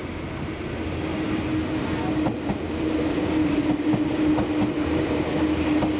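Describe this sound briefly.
A Seibu New 101 series electric train towing an Odakyu 8000 series set passes at close range, its steel wheels clattering over the rail joints.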